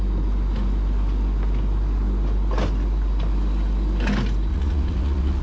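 Fishing boat's engine running with a steady low drone. Two sharp knocks sound over it, one near the middle and one about a second and a half later.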